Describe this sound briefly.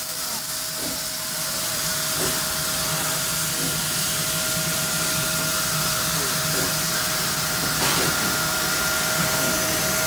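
NSWGR 59-class steam locomotive 5917 working a train past.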